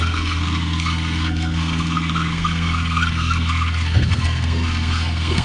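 Steady low hum of a small boat motor, with a spinning reel cranking as a topwater frog is retrieved. Near the end a fish strikes the frog with a splash.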